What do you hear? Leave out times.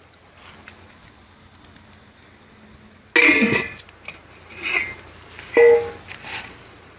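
Aluminium cooking pot and ladle clanking.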